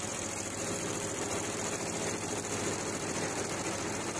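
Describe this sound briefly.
Diesel engine of a concrete mixer running steadily at a constant speed.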